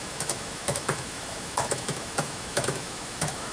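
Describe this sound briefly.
Computer keyboard being typed on: quiet, irregularly spaced keystrokes entering a command, about a dozen key presses.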